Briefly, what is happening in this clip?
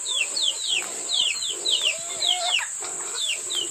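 Birds chirping rapidly.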